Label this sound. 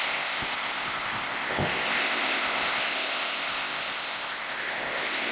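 waves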